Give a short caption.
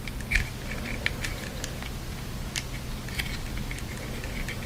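A hard plastic action figure being handled and posed: scattered light clicks and taps of its plastic armour and joints.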